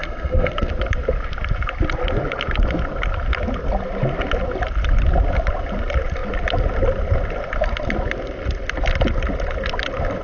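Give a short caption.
Water heard underwater.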